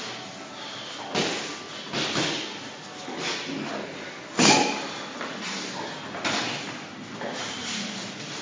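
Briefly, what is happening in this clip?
Boxing-gloved punches and kicks landing during light sparring.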